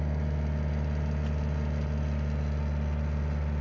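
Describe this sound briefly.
Kioti DK40se compact tractor's diesel engine idling.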